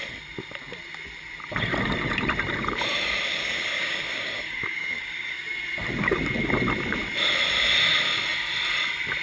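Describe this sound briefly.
A scuba diver breathing through a regulator underwater.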